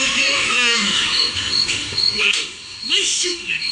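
Crickets chirping steadily, about three chirps a second, with a voice sounding underneath.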